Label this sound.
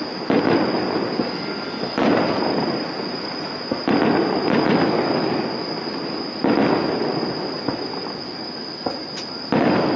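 fireworks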